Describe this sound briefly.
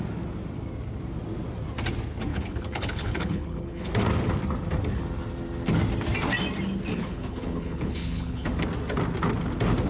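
Curotto Can front-loader garbage truck working.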